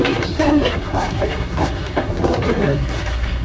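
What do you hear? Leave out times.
Indistinct voices talking over a steady low rumble.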